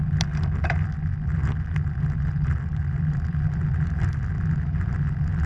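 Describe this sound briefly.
Steady wind rumble buffeting the microphone of a camera mounted on a road bike riding at speed.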